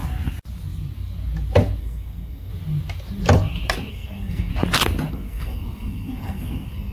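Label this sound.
sewing machine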